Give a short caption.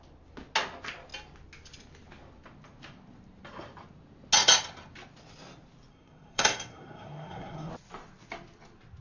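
Hand-hammer blows cutting a red-hot 1/4 by 1 inch steel bar over a hardy cutter on the anvil: about ten sharp metal strikes in irregular groups, some leaving a brief ringing tone.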